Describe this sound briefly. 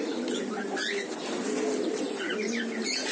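Pigeons cooing faintly and continuously, with short high chirps and whistles from other birds now and then.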